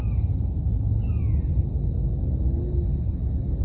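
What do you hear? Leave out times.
Outdoor woodland ambience: a steady high insect buzz over a low steady rumble.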